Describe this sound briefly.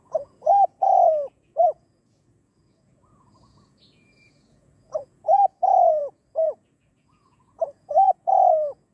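Spotted dove cooing.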